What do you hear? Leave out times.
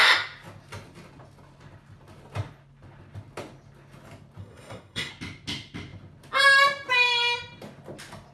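Amazon parrot screaming for ice cream.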